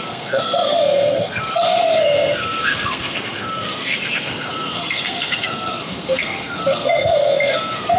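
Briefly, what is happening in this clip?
Several wild birds calling in forest.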